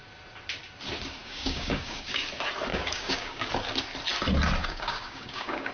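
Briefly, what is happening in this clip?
Corrugated cardboard shipping box being opened by hand: flaps pulled and bent back, with scraping and crinkling cardboard, and several sharp knocks as the box and the puzzle box inside are handled.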